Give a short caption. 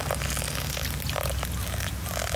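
Hot water poured in a thin stream from a kettle onto coffee grounds in a paper filter, with soft crackling and pattering as the grounds bubble, over a steady low hum.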